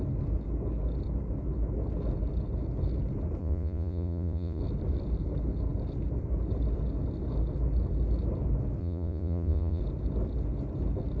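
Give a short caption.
Steady low rumble of wind and road noise on the microphone of a moving vehicle, with a faint flickering high hiss above it.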